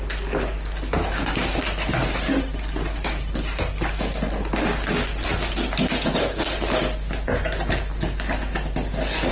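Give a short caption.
Crinkling and rustling of a heavily taped parcel's packaging as packing tape is picked at and torn off.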